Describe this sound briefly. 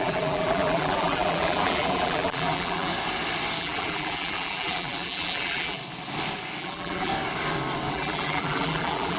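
Several dirt track race cars running laps at speed, their engines rising and falling in pitch as they go past.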